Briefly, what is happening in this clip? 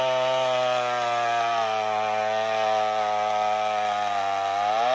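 Stihl 070 two-stroke chainsaw running at full throttle under load, ripping lengthwise into a large sengon log.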